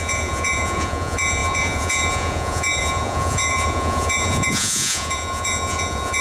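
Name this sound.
locomotive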